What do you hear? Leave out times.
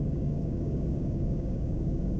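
Boeing 737-700's CFM56-7B jet engines at taxi power, heard inside the cabin next to the wing: a steady low drone with a constant hum.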